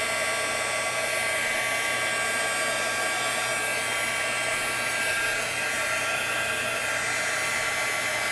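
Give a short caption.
Embossing heat gun running steadily, its fan blowing hot air with a constant whine.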